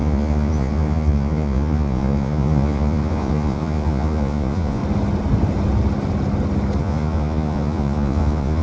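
A boat's motor running steadily, a constant low hum and rumble, under a wash of water and wind noise.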